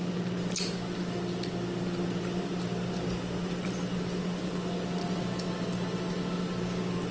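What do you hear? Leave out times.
Steady low mechanical hum of room tone.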